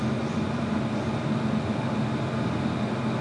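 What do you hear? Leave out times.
A steady mechanical hum and whir with several constant tones, running evenly throughout without change.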